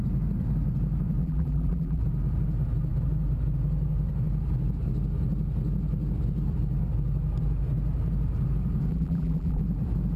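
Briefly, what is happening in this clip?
De Havilland DHC-2 Beaver's nine-cylinder Pratt & Whitney R-985 radial engine and propeller running steadily at high power through the takeoff from the water and the climb, heard loud inside the cockpit. The sound dips briefly.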